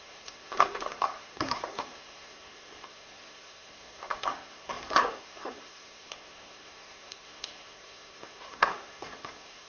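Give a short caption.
Small buttons clicking against each other and against the needle as they are threaded onto a thread and set down on a cork board: scattered light clicks in small clusters.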